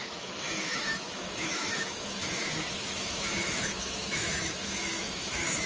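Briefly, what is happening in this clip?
Angle grinder grinding a weld on a steel plate.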